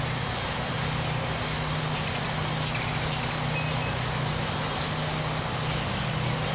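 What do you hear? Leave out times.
Ruby-throated hummingbirds giving scattered short, high chips around a feeder, over a steady low hum and background hiss.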